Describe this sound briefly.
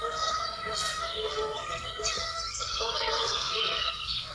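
Many birds calling and chirping together, a dawn chorus.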